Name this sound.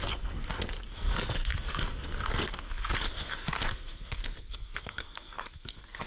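footsteps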